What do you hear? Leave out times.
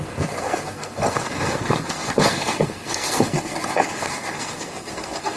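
Paper towel rustling and rubbing on an aluminium heatsink as old thermal compound is wiped off it, with a few sharp clicks and knocks as the heatsink is handled.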